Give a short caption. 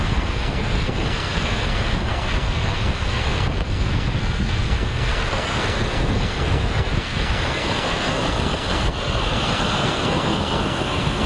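A powerful waterfall roaring: a loud, steady rush of heavily falling water, with wind buffeting the microphone.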